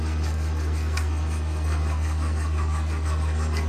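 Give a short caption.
Hand file scraping rust off a Ford Ranger's cast-iron front caliper bracket, cleaning the pad-clip seats down to bare metal so the new clips fit: a few short, uneven strokes over a steady low hum.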